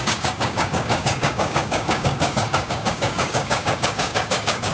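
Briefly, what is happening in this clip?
Steam locomotive working away with a train, its exhaust chuffing in a fast, steady rhythm of sharp beats.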